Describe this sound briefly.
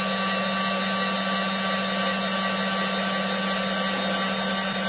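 CNC woodturning lathe running.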